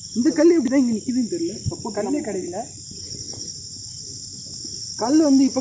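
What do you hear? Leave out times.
Steady high-pitched chorus of insects, typical of crickets, running without a break, with men's voices talking over it at intervals.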